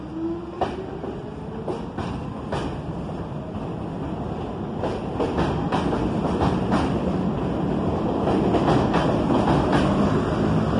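R46 subway train pulling away from the platform. Its traction motors whine up in pitch as it starts, then the wheels click over the rail joints faster and faster. The running noise grows steadily louder as the cars pass close by.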